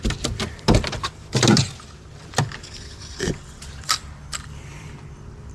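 Handling noise on a small fishing boat: a string of sharp knocks and rattles, loudest in the first two seconds and thinning out by about five seconds in, over a low steady hum.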